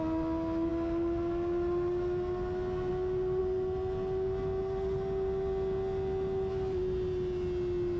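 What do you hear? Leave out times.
Kawasaki ZX-25R's 250 cc in-line four, fitted with an SC-Project exhaust, running at high revs while cruising. Its pitch sags slowly as the throttle eases.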